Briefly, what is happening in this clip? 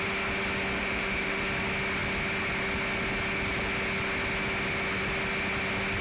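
Powered parachute's engine and propeller running steadily at cruise power in flight, a constant loud drone with an even hum and a high whine that do not change.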